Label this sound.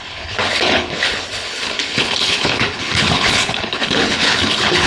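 plastic packaging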